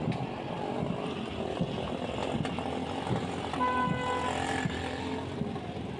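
Motorcycle engines running in slow, crowded street traffic, with a vehicle horn sounding once for under a second about three and a half seconds in.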